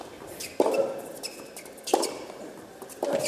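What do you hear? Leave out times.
Tennis rally on a hard court.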